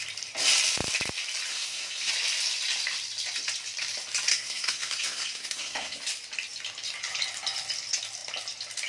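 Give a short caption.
Peeled hard-boiled eggs sizzling as they shallow-fry in hot oil in a pan, with clicks and scrapes of a metal utensil turning them.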